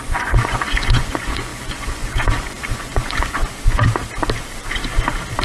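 Mountain bike rattling and knocking as it rolls down a stony, rocky trail: irregular clacks from the bike as the tyres hit stones, with a few sharper knocks.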